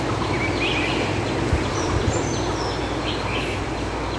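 Outdoor forest ambience: a few short bird chirps over a steady background hiss.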